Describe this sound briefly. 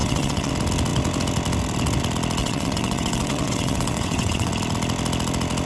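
Suffolk Pony two-stroke stationary engine running on its own, brought back to life with a points and carburettor clean after years unused.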